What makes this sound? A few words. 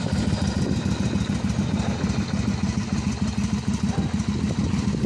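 motorcycle engine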